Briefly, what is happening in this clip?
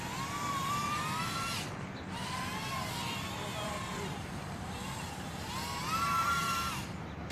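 Tiny whoop drone's small brushless motors and props whining, the pitch sweeping up and down with throttle changes over a low rumble.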